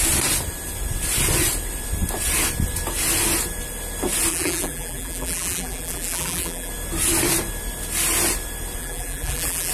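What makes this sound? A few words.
squeegee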